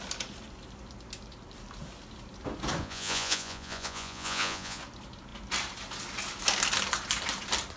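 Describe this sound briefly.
Plastic bag of shredded cheese crinkling and rustling in several irregular bursts as cheese is shaken out of it into a pot.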